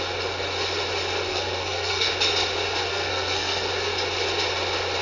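Subway train running, heard from inside a passenger car as a steady dense noise, briefly louder about two seconds in.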